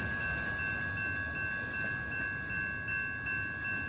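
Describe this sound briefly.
Freight train of autorack cars rolling past with a steady low rumble, while a railroad crossing's warning bell rings.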